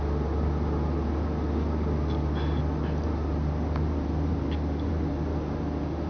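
Steady low engine hum and road noise from the vehicle the recording is made from as it cruises along a paved road, with a few faint clicks in the middle.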